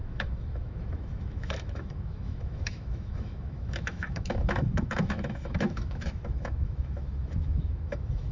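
Hand tools clicking and clattering against engine parts in an engine bay, with a dense run of sharp clicks and small knocks in the middle, over a steady low rumble.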